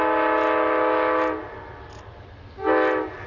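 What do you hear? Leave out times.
Amtrak GE Genesis diesel locomotive sounding its air horn in four chord blasts, long, long, short, long: the grade-crossing signal.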